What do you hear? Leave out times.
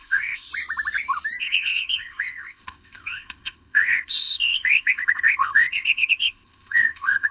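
White-rumped shama (murai batu) singing in an agitated, worked-up state: fast, varied phrases of rapid up-and-down whistled notes, broken by a few short pauses.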